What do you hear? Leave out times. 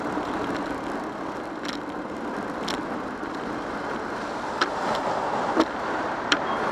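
Steady city traffic and road noise heard from a camera mounted on a moving bicycle.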